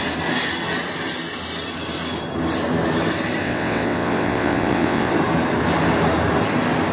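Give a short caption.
Freight train of autorack cars rolling past close by, steel wheels running on the rails with a steady loud rumble and a high-pitched wheel squeal over it.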